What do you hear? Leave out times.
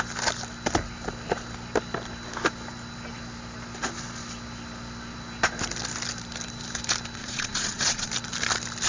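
A cardboard trading-card box being cut open and a foil card pack handled and torn open.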